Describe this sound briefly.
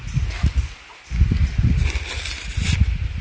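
Footsteps rustling through dry leaf litter, over an uneven low rumble.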